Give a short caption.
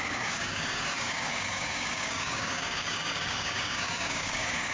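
MAPP gas torch flame hissing steadily as it heats a copper pipe tee for soldering.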